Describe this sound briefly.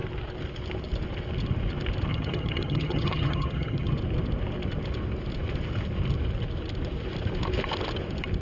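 Mountain bike riding fast down a dirt singletrack: a steady low rumble of wind and tyres.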